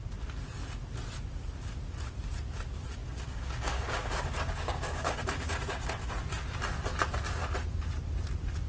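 Shaving brush lathering a face, a quick scratchy swishing of wet bristles and lather on stubble that grows fuller about halfway through.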